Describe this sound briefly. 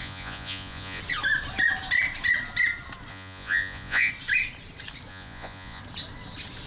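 Birds chirping.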